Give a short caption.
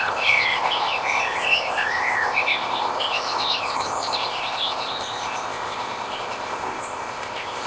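Wild birds singing and chirping throughout, a chorus of several birds, over a steady background hiss.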